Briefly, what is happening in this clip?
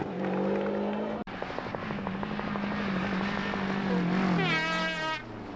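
Lancia Delta Group A rally car's turbocharged four-cylinder engine revving hard through gear changes as it passes, its pitch climbing and dropping again and again.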